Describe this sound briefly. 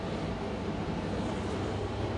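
Elevator car of a new SMW traction elevator travelling in its shaft: a steady rumble with a constant low hum, swelling slightly as the ride gets under way.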